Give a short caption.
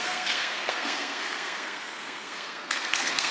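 Ice hockey play in a rink: skate blades scraping the ice in hissing bursts, sharp clacks of sticks and puck, and thuds, with scattered voices.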